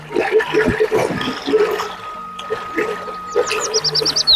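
Close-up chewing of a crunchy kerupuk cracker, a run of crisp crunches and wet mouth sounds over the first couple of seconds. Near the end a bird chirps in quick repeated notes.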